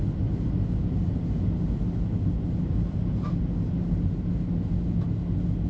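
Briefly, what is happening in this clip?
Steady cabin noise of a Boeing 737-700 in flight: air rushing past the fuselage and the CFM56-7B turbofan engines running, with a steady low drone underneath.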